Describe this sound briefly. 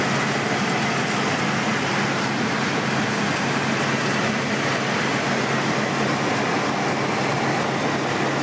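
Helicopter cabin noise in cruise flight: the engine and rotors make a steady, loud drone with a constant low hum and a rushing hiss, unchanging throughout.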